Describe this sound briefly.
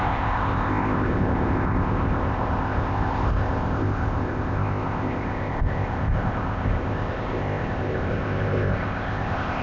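Street traffic: cars and a van driving past on the road beside the walkway, a steady wash of tyre and engine noise.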